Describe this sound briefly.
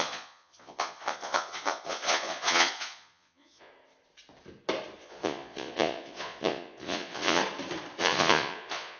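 Plastic Speed Stacks sport-stacking cups clattering rapidly as they are stacked up and down in timed runs. The clatter comes in five quick bursts with short pauses between them.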